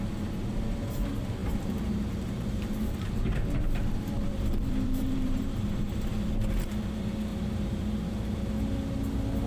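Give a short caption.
Excavator diesel engine running with its hydraulics working, heard from inside the cab.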